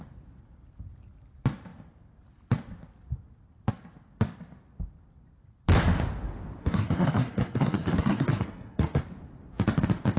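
Aerial firework shells bursting: single sharp bangs about a second apart, then from about six seconds in a rapid barrage of many bursts in quick succession with crackle, which eases briefly and picks up again near the end.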